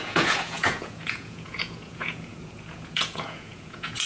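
Close-up chewing of a mouthful of Cheez-It stuffed-crust pizza, with short crunches and mouth smacks coming irregularly, about every half second.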